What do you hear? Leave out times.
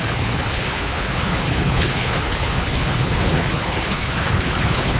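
Seaside ambience: a steady low rumble with an even hiss of sea wash against shore rocks.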